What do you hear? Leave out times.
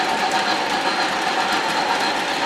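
O-scale model train, an MTH Premier PRR G-5s steam locomotive with passenger cars, running along three-rail track: a steady whir of the motor and clatter of the wheels, slowly fading as it moves away.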